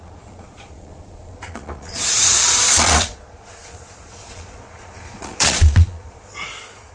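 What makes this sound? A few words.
cordless drill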